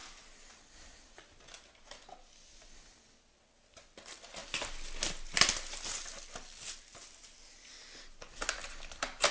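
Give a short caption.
Foil wrappers of 2020 Panini Select Baseball packs crinkling and tearing as they are ripped open by hand, in repeated bursts with short pauses.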